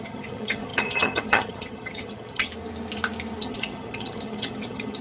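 Ghee with bay leaves heating in an iron kadhai, sizzling with scattered crackles and pops over a steady low hum.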